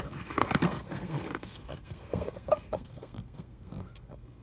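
A page of a large book being turned by hand: a paper rustle lasting about a second and a half, then a few softer rustles and light taps.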